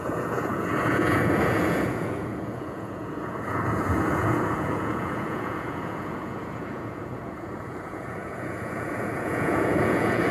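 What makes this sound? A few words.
ocean waves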